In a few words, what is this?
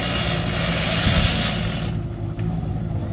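outboard motor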